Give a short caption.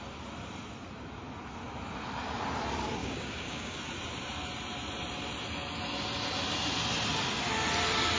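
Convoy of utility bucket trucks driving past one after another.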